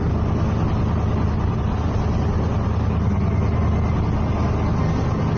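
Passenger boat's engine running steadily with a constant low hum, heard on deck with rushing noise from wind and sea.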